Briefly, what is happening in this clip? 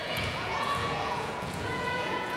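Basketball being dribbled on a hardwood gym floor among the mixed voices of players and spectators, echoing in a large hall.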